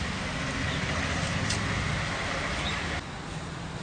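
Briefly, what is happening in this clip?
Wood fire crackling now and then under a simmering pot, with scattered sharp clicks over steady outdoor background noise.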